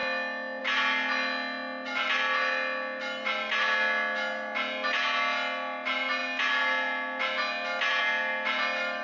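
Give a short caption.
Full peal of four church bells that are struck by hammers rather than swung.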